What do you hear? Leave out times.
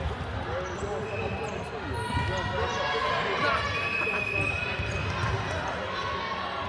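Many girls' voices talking and calling over one another in a large sports hall, with balls bouncing on the hard court floor now and then.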